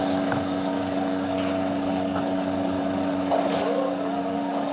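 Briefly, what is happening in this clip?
A steady machine hum on one low, even pitch, with light crinkling and rustling of plastic cling film and plastic gloves at a few moments as raw chicken is pressed and wrapped on a wooden block.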